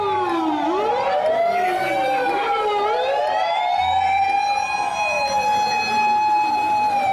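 Sirens of Japanese fire engines heading out on a call: several sirens overlap, wailing slowly down and back up in pitch, and one holds a steady note that falls away near the end.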